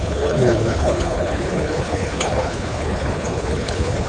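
Voices of people talking nearby over a steady low rumble.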